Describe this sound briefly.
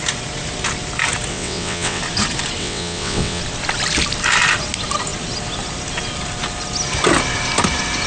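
Water trickling and splashing at a bass boat as a hooked fish is played and lifted aboard.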